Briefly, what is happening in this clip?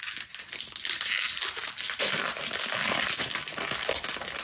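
Foil wrapper of a Pokémon Lost Origin booster pack crinkling as it is torn open at the top and the cards are pulled out.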